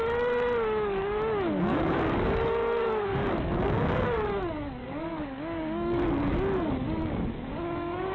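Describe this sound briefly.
Racing miniquad's four Sunnysky 2204 2300KV brushless motors spinning DAL 5045 props.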